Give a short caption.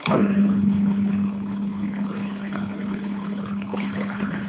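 Portable mini washing machine on its wash cycle.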